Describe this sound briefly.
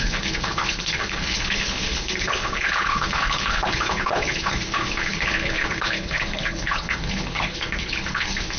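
Battered shrimp deep-frying in hot oil in a pan.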